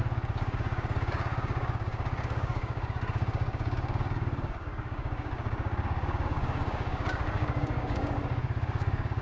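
Motorcycle engine running at a low, steady speed, its firing pulses even and close together, easing off briefly about four and a half seconds in.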